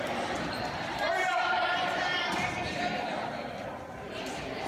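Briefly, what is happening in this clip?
Basketball bouncing on a hardwood gym floor during play, with players' and spectators' voices echoing in the hall.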